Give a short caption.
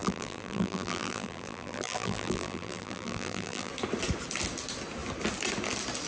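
Cardboard shipping box being handled and torn open by hand: irregular scraping, knocks and tearing of cardboard.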